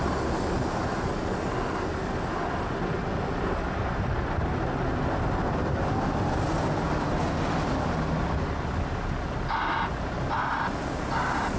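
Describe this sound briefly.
Volvo wheel loader's diesel engine running as it works beside a truck trailer.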